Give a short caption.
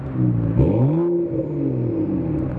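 BMW F30 335i's turbocharged inline-six through a Corsa stainless 3.5-inch cat-back exhaust.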